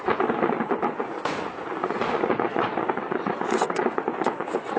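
Aerial firework shells bursting one after another: a dense, continuous run of bangs and crackling, with sharper cracks in the last second and a half.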